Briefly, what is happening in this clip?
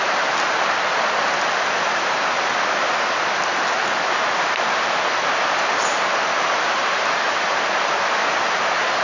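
Steady rushing of a stream flowing close by.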